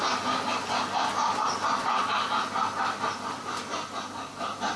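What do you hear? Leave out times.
HO-scale model train with a Jouef steam locomotive and its coaches rolling along the track. The wheels run with a steady rumble and a quick rhythmic clicking over the rail joints.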